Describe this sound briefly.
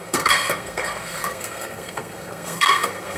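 Yogurt and turmeric paste sizzling steadily as it fries in hot mustard oil in a pressure cooker, at the stage where it is cooked until the raw turmeric smell goes. A spatula stirs it, scraping and knocking against the pot at irregular moments.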